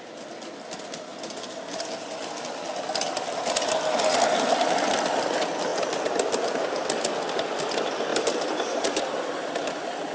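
G-scale model train running past, its motor whirring and its wheels clicking on the track. It gets louder as it approaches, is loudest about four to five seconds in as it passes close, then fades as it moves away.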